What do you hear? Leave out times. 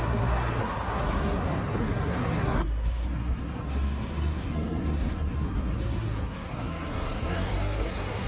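Steady highway traffic noise under an overpass: a continuous rumble of passing cars and trucks.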